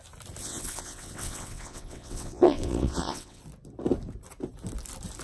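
Handling noise: a plastic bubble mailer crinkling and rustling, with a sharp bump a little under two and a half seconds in and a few short wordless vocal sounds.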